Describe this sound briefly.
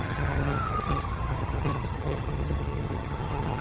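ScotRail diesel multiple-unit train passing over a level crossing.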